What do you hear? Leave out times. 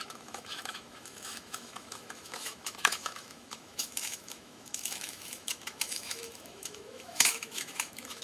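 Clear plastic packaging of a laptop RAM stick being handled and opened by hand: irregular crinkling and sharp plastic clicks.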